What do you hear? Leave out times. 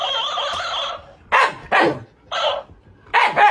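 Shiba Inu dog grumbling back in several long, warbling, yodel-like bouts with a few short yips between them. This is the breed's protesting 'talk-back' after being scolded.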